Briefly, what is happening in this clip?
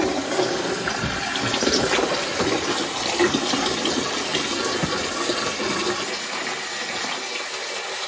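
A thin stream of water running steadily from a small hose into a plastic bucket. This is the rinse that flushes salty brine out of a water-softener filter after regeneration.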